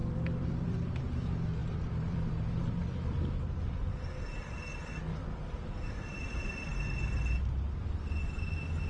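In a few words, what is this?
traffic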